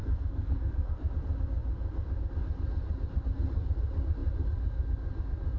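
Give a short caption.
Steady low rumble of a stationary Amtrak Superliner train at the platform, unchanging throughout.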